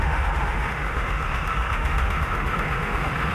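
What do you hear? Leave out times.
A Kubota RT120 walking tractor's single-cylinder diesel engine running steadily under load with a fast, even knocking beat as the tractor pulls through wet paddy mud.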